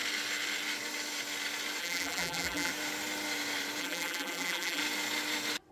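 Small personal bullet-style blender running steadily as it grinds green chillies and onion to a paste. It starts abruptly just after the start and cuts off suddenly about five and a half seconds in.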